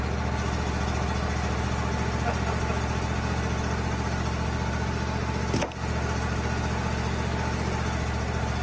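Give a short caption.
Engine of a Wood-Mizer LT35 hydraulic portable sawmill running steadily.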